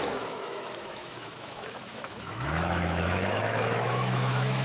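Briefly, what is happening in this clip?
Land Rover Defender's engine revving hard under load.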